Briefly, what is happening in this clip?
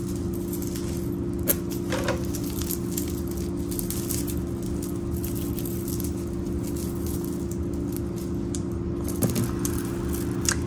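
Small metal jewelry pieces (chains, cufflinks, tie bars) clinking and sliding as they are picked up and set down on a cloth: scattered short clicks at irregular intervals, over a steady low hum.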